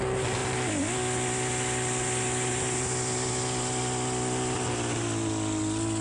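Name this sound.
car engine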